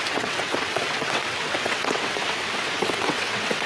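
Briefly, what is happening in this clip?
Light rain falling on forest leaves.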